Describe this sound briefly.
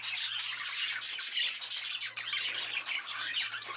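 A flock of budgerigars and other small parrots calling without a break, a dense high-pitched chatter.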